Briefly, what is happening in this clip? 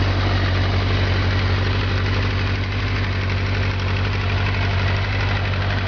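Honda Nighthawk 750's air-cooled inline-four being started from cold on the electric starter: uneven cranking with a couple of short breaks.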